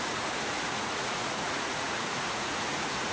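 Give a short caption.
Whitewater rapids rushing over and around large boulders, a loud steady wash of churning water that stays the same throughout.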